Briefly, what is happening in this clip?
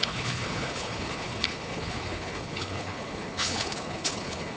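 Steady low hum of an idling motor vehicle over street noise.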